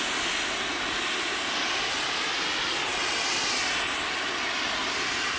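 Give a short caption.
A snowmaking lance gun spraying, a steady, loud, unbroken rushing hiss.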